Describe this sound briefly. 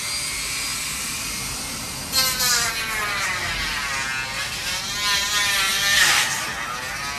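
Handheld electric power tool cutting a car fender. It makes a buzzing whine whose pitch wavers up and down as the cut loads and unloads it.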